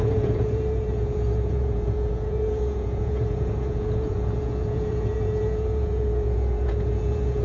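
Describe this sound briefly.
Bobcat skid-steer loader's engine running steadily, heard from the operator's seat, with a low rumble and a constant whine over it.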